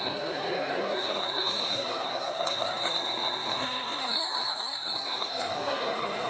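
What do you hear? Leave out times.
Basketball game in a gym: a ball bouncing on the hardwood and players' voices echoing in the hall.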